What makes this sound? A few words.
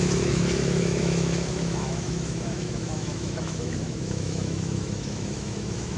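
motor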